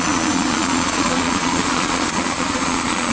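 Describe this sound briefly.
Turbine helicopters running on the ground with rotors turning: a steady loud rotor and engine noise.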